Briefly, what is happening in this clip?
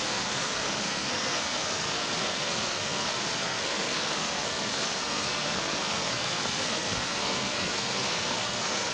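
Tatsusawa Fudo Falls, a broad curtain waterfall, pouring onto rocks in its plunge pool: a steady, even rush of falling water.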